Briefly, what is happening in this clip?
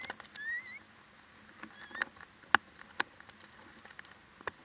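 Little owls in a wooden nest box.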